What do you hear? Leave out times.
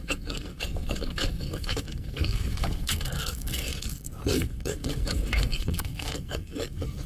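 Close-miked eating of meatballs in spicy broth: wet chewing and mouth sounds mixed with scraping and light clinks in the bowl, and the slosh of broth.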